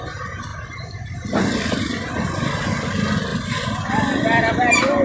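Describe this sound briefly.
Market background noise with voices in the distance.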